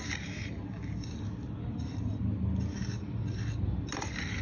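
Dry gujiya filling of grated coconut, chopped nuts and powdered sugar being mixed in a bowl: soft, repeated rubbing and rustling strokes, with a sharp click at the start and another about four seconds in.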